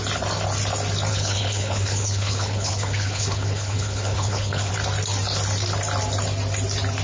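Water sloshing and splashing lightly as a small fish net is worked through a plastic bucket of water, over a steady low hum.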